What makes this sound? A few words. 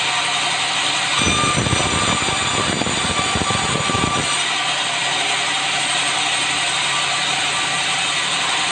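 band saw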